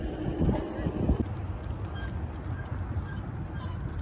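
Wind rushing and buffeting over the microphone of a camera carried on a moving bicycle, as a steady gusty rumble.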